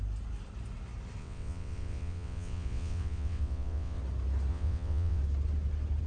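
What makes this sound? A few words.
vehicle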